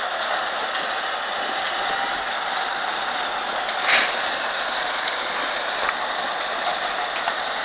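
Crawler bulldozer's diesel engine running steadily, with a brief, sharp noise about three and a half seconds in.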